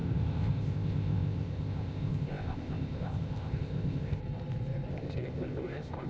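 Steady low hum inside an airliner cabin standing at the gate, with passengers talking faintly in the background.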